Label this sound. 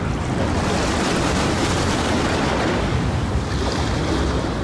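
ocean waves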